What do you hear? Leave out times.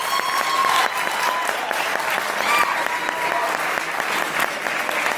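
Audience and performers applauding: many hands clapping steadily and quickly after an award announcement.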